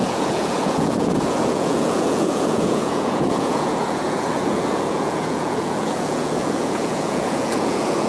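Steady rush of waves and wind, with wind buffeting the microphone.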